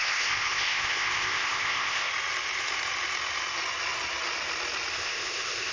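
Cordless battery-powered mini chainsaw running steadily as its chain cuts through a wooden board, with its pitch dropping slightly as it works through the wood.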